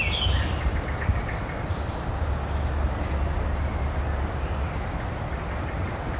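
Outdoor nature ambience: a steady noisy background, with small birds chirping in short, rapid high trills several times.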